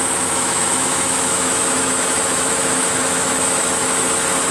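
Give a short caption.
Cummins QST30 V12 diesel engine of an 800 kW generator set running steadily at 1800 rpm under heavy load, near its full rated kW, heard inside the sound-attenuated enclosure. A steady high whine sits over the engine note.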